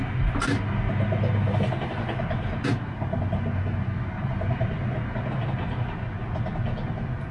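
Siemens Avenio low-floor tram running, heard from the driver's cab as a steady low hum and rumble. Two sharp knocks come through, about half a second in and about two and a half seconds in.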